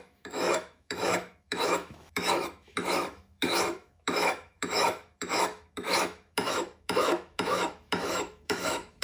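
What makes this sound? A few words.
file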